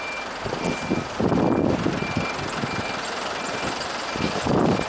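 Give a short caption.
A vehicle's reversing alarm beeping in a steady, even rhythm.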